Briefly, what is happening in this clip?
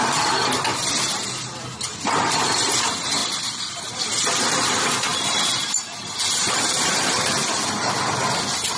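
Brick force wire mesh welding machine running in its production cycle.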